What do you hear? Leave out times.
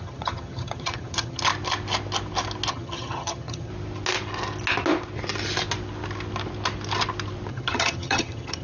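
Irregular small clicks and taps of a 1/24-scale diecast Porsche Macan Turbo model being taken apart by hand: a small screwdriver working screws, and metal and plastic parts clicking against each other and the wooden desk. A steady low hum runs underneath.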